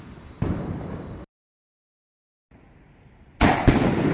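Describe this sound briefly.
A 1.75-inch sky shot firework going off: a sharp bang.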